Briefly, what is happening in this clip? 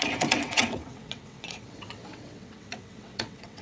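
A c.1947 Essex miniature chain-stitch sewing machine, hand-cranked, clattering rapidly and evenly as it stitches fabric.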